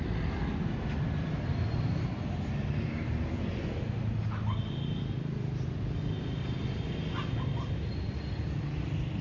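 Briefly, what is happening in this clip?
Street traffic: engines of passing cars, jeepneys and motorcycles running steadily, with several engines rising in pitch as they pull away and accelerate.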